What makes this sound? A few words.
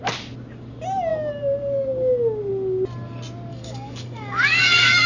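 toy golf club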